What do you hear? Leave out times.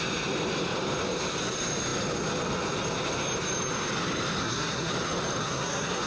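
Sandblasting nozzle firing continuously at a steel boat hull: a steady loud rush of compressed air and grit with a faint high whistle on top, stripping old paint and rust.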